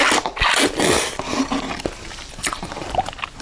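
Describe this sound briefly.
Close-up eating of hot and sour glass noodles.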